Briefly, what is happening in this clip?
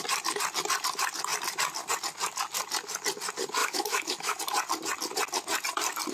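Metal hand whisk spun fast in a stainless steel pot of curd and water, churning it into lassi: a rapid, even clatter and scrape of the whisk against the pot with liquid sloshing.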